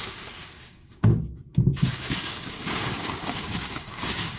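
Aluminum foil crinkling as it is spread and pressed over a glass casserole dish, with a sharp knock a little over a second in.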